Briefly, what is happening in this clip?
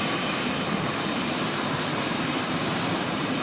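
Helicopter engine and rotor running steadily, a continuous even noise with a faint high whine.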